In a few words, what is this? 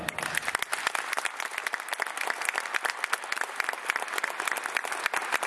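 applause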